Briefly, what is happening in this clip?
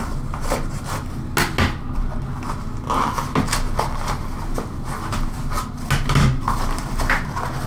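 Hands handling hard clear plastic card holders: scattered clicks and taps as they are lifted from the box and set down on a glass counter.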